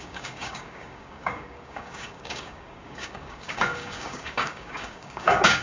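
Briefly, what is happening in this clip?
Hand tools clicking and scattered metal knocks and rattles as Torx screws are undone and a metal bar is taken off the front of a car.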